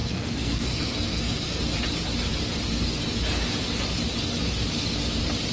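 A stick of butter sizzling as it melts in a hot pan: a steady hiss.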